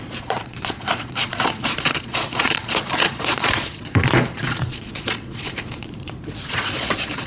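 Scissors cutting through a padded paper bubble mailer: a quick run of crisp snips with crinkling paper over the first four seconds, then softer rustling as the envelope is opened and handled.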